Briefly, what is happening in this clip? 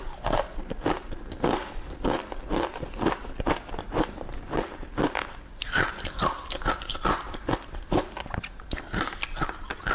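Carbonated ice being bitten and chewed close to the microphone.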